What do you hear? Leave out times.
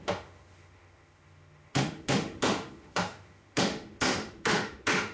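Hammer driving nails through a wooden panel into the wooden hive box.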